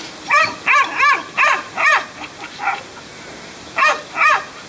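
Kelpie sheepdog barking while working sheep: a quick run of five sharp, high barks about a third of a second apart, then two more near the end.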